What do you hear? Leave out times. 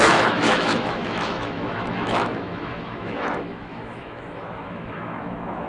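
Jet noise from the Blue Angels' six F/A-18 jets flying in formation overhead.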